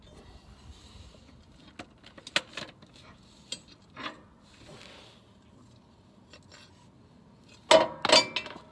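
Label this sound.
impact wrench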